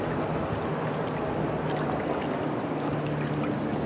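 Steady outdoor ambience: a low, even hum under a constant hiss, with a few faint high ticks.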